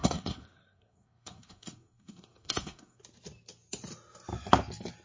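Close, small clicks and rattles of a plastic-and-metal wall outlet and its wires being handled as the wires are worked under the screw terminals, coming in a few quick runs with short pauses between.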